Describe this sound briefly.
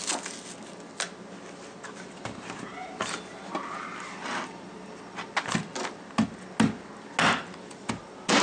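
Cleaver chopping through spiky breadnut (catahar) fruit and striking a plastic cutting board: a long, irregular series of sharp thunks, some coming in quick pairs.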